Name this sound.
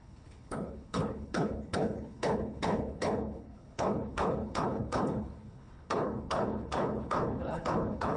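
hammer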